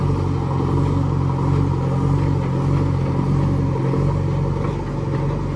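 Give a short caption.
JCB 3DX backhoe loader's diesel engine running steadily as the backhoe digs and lifts a bucket of soil.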